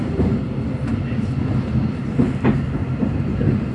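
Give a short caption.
Running noise inside a Thameslink Class 700 electric train.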